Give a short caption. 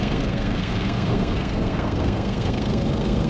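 Small snow machine's engine running steadily as it travels across the ice, with a low, even drone over a constant rushing noise.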